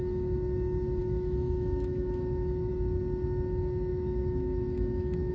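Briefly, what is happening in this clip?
Jet airliner cabin noise while taxiing: a steady low rumble from the engines at idle, with a constant hum over it. There are a couple of faint clicks.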